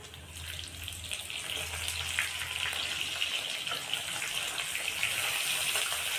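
Chopped red onions sizzling as they drop into hot oil in a metal kadai. The sizzle builds from about half a second in to a steady hiss with small crackles.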